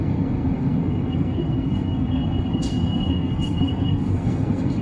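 Steady low rumbling background noise, with a faint high thin tone that comes and goes in the middle and a few light ticks.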